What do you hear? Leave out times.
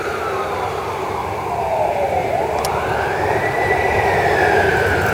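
Fire apparatus siren wailing as the truck pulls away.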